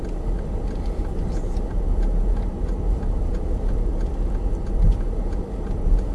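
Cabin noise inside a Mercedes-Benz 4x4 rolling slowly over cracked tarmac: a steady low rumble of engine and tyres, with faint light ticks scattered through it.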